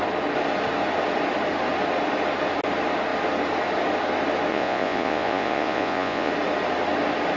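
Steady, even noise of lab-equipment cooling fans, with a very brief dropout about two and a half seconds in.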